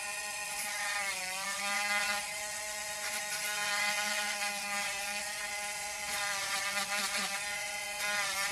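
Small handheld PCB drill running at steady speed with a motor whine, boring solder and crud out of a circuit board's component holes. Its pitch sags briefly a couple of times as the bit bites.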